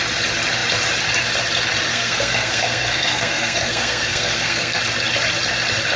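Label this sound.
water tap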